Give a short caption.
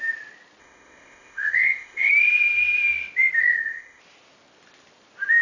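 A person whistling a tune in three short phrases.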